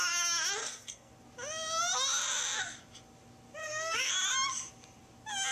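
A four-month-old baby babbling in four loud, high-pitched coos and squeals, each about a second long, with pitch sliding up and down.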